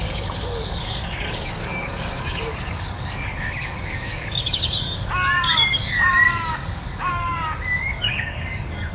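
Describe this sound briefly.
Several songbirds singing and chirping in a dusk chorus, with overlapping short chirps and trills.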